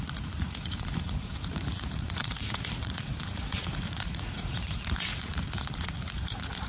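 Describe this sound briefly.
Wood campfire crackling.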